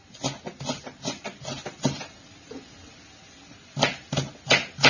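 Knife chopping diced onion on a cutting board: a quick run of sharp chops for about two seconds, a pause, then four more chops near the end.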